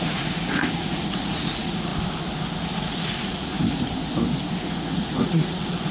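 Crickets chirping, a faint, high, steady trill with a second fainter pulsing chirp beneath it. A single short click sounds about half a second in.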